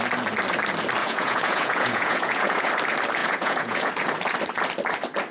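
Banquet audience applauding, with one guest's hands clapping close by over the crowd's steady clapping. The applause cuts off suddenly near the end.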